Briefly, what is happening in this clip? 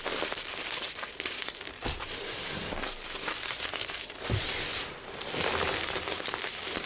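Reformed gym chalk being crushed and rubbed between two hands: a continuous gritty crumbling and crunching as the chalk breaks into powder.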